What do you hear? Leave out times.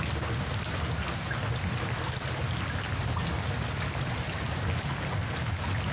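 Steady rain falling, with many individual drops ticking over a steady low rumble.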